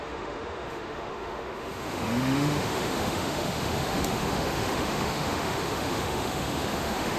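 Steady rushing noise that grows louder about one and a half seconds in, with a brief rising tone just after.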